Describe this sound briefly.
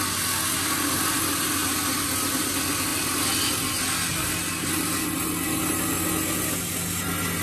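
Band saw running steadily, its blade cutting lengthwise through a wooden board.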